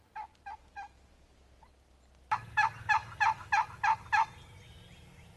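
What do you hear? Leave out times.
Turkey yelping.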